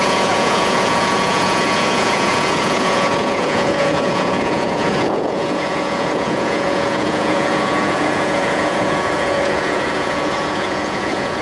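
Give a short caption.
Trenitalia D.445 diesel locomotive running light past at low speed.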